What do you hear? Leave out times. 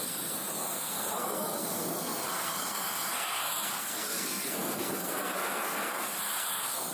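Harbor Freight gravity-feed handheld soda blaster spraying regular baking soda onto a steel wheel with compressed air. First a string of short hissing bursts, five of them in quick succession.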